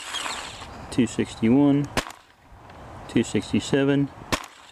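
AGD Micromag paintball marker firing single shots through a chronograph, with a sharp crack near the end.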